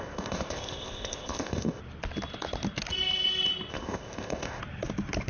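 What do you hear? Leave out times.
Typing on a computer keyboard.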